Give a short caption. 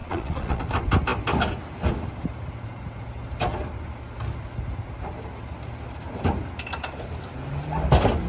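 Recyclables clattering and knocking as a recycling cart is dumped into a rear-load garbage truck's hopper.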